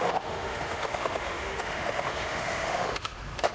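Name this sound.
skateboard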